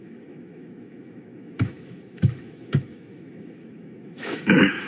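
Three light knocks on a door, about half a second apart, over a faint steady hiss. Near the end a much louder noisy sound swells in.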